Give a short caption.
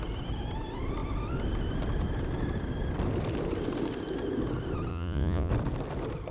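Traxxas Slash 2WD radio-controlled truck driving over loose gravel, heard from a camera mounted on it. The electric motor and gears whine, rising and falling in pitch again and again with the throttle, over a constant crunch and rumble of the tyres on the gravel.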